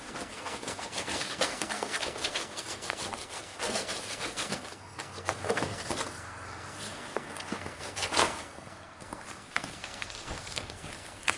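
Large corrugated cardboard box being torn and pulled open: irregular ripping, rustling and crackling of cardboard flaps, with one louder rip about two-thirds of the way through.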